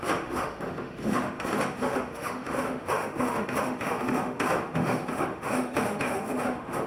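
Check nut being screwed by hand onto a bathtub's waste coupling, making quick rhythmic scraping clicks about four times a second as it is run down the thread and locked.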